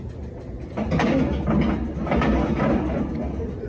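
Metal muffin tin scraping and clinking onto a wire oven rack as it is slid into the oven, with the rack rattling: a few sharp clatters from about a second in through the middle.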